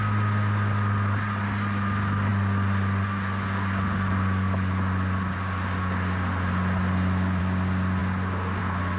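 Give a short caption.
Toyota GR86's FA24 flat-four heard right at the tailpipe through a GR Performance dual exhaust while cruising on the highway.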